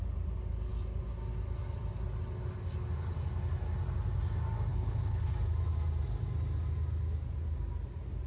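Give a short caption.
Diesel freight locomotives rumbling past, a Union Pacific unit and a CSX unit.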